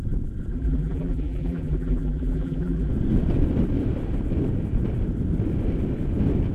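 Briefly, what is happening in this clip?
Wind rushing over an action camera's microphone in paraglider flight: a steady low rumble that swells and eases a little.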